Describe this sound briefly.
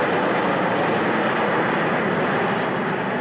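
A formation of nine BAE Hawk T1 jets, each with a single turbofan, passing low overhead.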